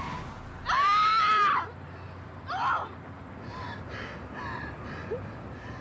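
A woman screams once, a long, high, loud cry that rises and falls in pitch, then gives a shorter cry and a few faint, short sobbing cries.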